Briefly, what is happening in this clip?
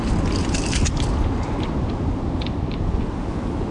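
Steady wind and surf rumble on the microphone.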